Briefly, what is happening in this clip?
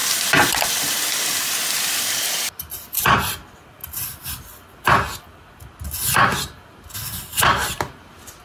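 Chef's knife slicing through raw potato onto a wooden chopping board.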